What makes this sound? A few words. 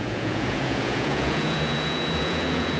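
ATV engine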